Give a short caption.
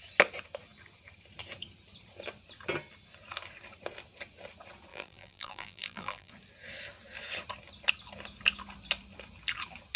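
Close-up chewing and biting, with many crisp crunching clicks from bites of a raw green vegetable eaten with rice.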